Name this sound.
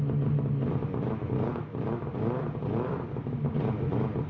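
snowmobile engine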